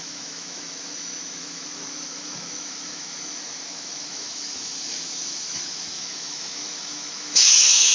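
Extrusion blow molding machine running with a steady hum and a thin high whine. About seven seconds in, a sudden loud hiss of compressed air starts and fades over a second or so.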